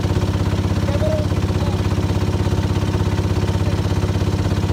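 Boat's hand-cranked diesel engine running steadily, with a fast, even beat.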